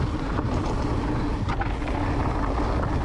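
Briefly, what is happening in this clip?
Wind rushing over a moving camera's microphone, over a continuous rumble and rattle of riding over rough trail ground.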